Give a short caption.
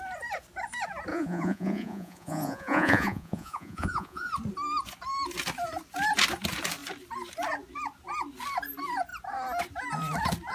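A litter of three-week-old standard poodle puppies whimpering and squeaking, many short rising-and-falling cries overlapping one another, with a few sharp clicks among them.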